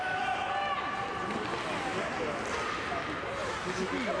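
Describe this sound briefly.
Many high voices shouting and calling over one another at a youth ice hockey game, with a few sharp clacks of sticks and puck on the ice.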